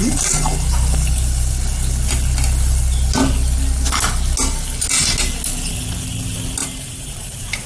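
Metal tongs clicking and tapping against a stainless steel pot as fried doughnuts are lifted out of the oil: scattered light clicks, a few close together about four and a half seconds in, over a low steady hum.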